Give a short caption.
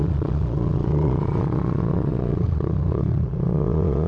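Motorcycle engines running while riding, the pitch rising and falling with the throttle, at times two engines at different pitches, with a few short clicks.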